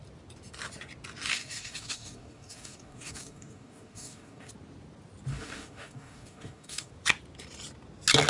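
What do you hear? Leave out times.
Scraping and rubbing on fingernails as softened gel polish is worked off with an orange wood stick.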